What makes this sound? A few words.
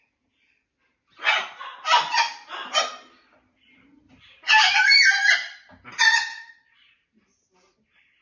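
macaw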